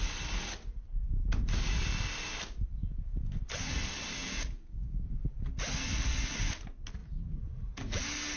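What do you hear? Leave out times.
Cordless drill-driver with a socket extension spinning out the valve-cover screws on a three-cylinder EB petrol engine.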